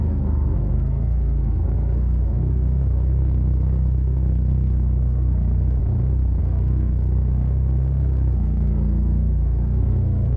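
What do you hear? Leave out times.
A CF Moto side-by-side's engine running steadily on a trail.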